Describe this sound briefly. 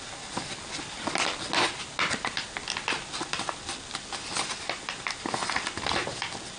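Square of paper being folded and creased by hand: intermittent rustling and crinkling with sharp little crackles.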